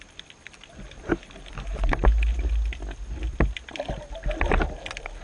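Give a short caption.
Underwater sound picked up through a camera housing in shallow surf.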